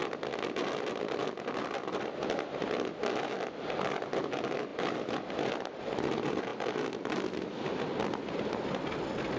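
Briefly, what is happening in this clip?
Fireworks going off in a dense, continuous barrage: many bangs and crackles in rapid succession with no break.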